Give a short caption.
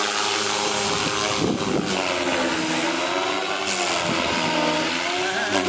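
ALZRC Devil 420 electric RC helicopter flying aerobatics.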